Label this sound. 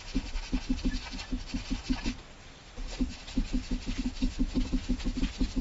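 scrubbing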